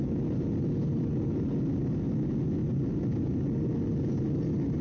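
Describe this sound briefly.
Cabin noise of a jet airliner on approach with flaps extended: a steady roar of engines and rushing air.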